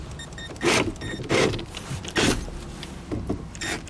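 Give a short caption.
Cordless drill running at a steady speed, boring a 3/8-inch hole through a plastic dashboard panel.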